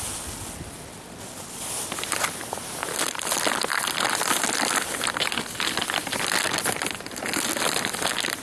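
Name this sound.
plastic bag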